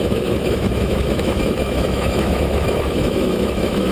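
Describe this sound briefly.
Small engine of a kids' Chinese ATV running under way on a dirt trail, its note repeatedly rising and falling as the throttle is opened and eased off.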